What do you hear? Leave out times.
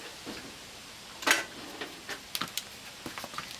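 Scattered light clicks and clinks of metal brake parts being handled at a truck's rear wheel hub.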